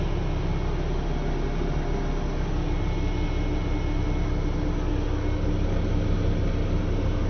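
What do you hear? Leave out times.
Diesel engine of a Caterpillar 305D CR mini excavator idling steadily, heard from inside the closed cab with the air conditioning blowing.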